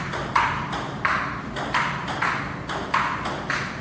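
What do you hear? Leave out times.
Table tennis rally.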